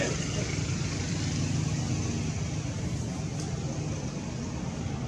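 Steady low rumble of distant road traffic with a light hiss above it, with a faint short rising squeak just after the start.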